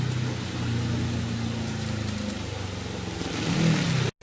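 Rain falling steadily with a hiss, over the low, steady hum of a small truck's engine on the wet street. Near the end the engine note bends and swells briefly, then the sound cuts off suddenly.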